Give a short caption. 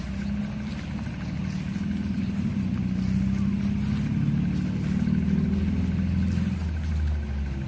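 An engine passing by.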